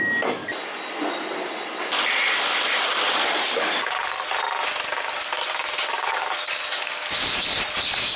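A car door clicks open about half a second in, after two short high beeps. Then a steady hiss of water spray and brush scrubbing on the car, loudest near the end.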